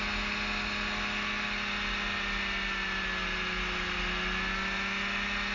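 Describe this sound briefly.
Rotax engine and propeller of a powered parachute running steadily in flight.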